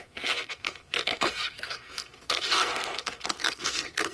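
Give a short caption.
Scissors cutting out a printed waterslide decal from its paper sheet in many short, irregular snips.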